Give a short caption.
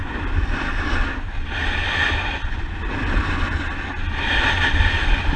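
Snowboard sliding fast over snow.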